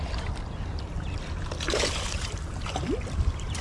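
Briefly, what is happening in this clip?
Steady low wind rumble on the microphone, with waves lapping at the rocks.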